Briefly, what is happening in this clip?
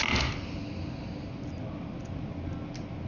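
Cordless drill-driver driving in the screws that hold a replacement electric-scooter controller board in place.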